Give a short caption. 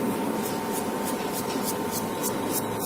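Paper quilling strip being wound onto a slotted quilling tool.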